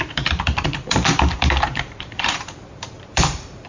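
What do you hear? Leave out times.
Typing on a computer keyboard.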